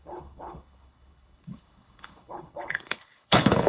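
A dog barking outdoors, faint and muffled, two short barks early on, at a rabbit crossing the yard. A few light clicks follow, then a loud rustle of packaging being handled near the end.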